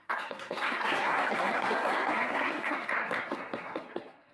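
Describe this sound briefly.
Audience applauding.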